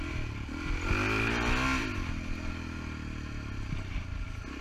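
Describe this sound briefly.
Suzuki DR-Z400E dirt bike's single-cylinder four-stroke engine being ridden hard.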